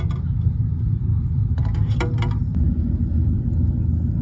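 Eggs set into a stainless steel pot of water, knocking against the metal: two light clinks near the start and a cluster of knocks with a brief ring about two seconds in. A steady low rumble runs underneath.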